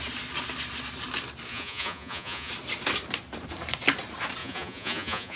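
Paper rustling and crinkling with scattered light taps as a gift-wrapped shoe box is handled and turned over.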